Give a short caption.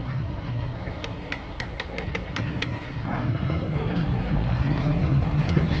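Car engine and road noise heard from inside the cabin while driving, a steady low rumble.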